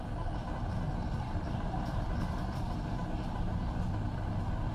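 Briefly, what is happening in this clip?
Steady background rumble of a busy warehouse store, with a faint steady hum and the low murmur of shoppers.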